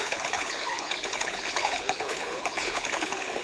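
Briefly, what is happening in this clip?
Light, continuous splashing and clicking of hand-cranked paddle wheels churning pool water, with faint distant voices and short chirps mixed in.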